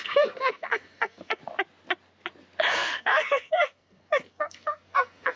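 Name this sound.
laughter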